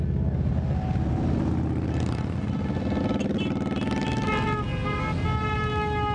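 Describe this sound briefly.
Big V-twin cruiser and touring motorcycles rumbling past at parade speed, one after another.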